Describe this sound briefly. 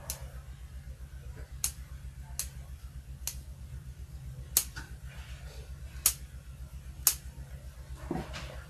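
Pruning scissors snipping bonsai twigs.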